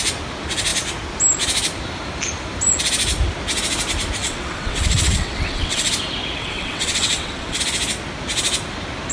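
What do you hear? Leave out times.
A great tit calling near its nest.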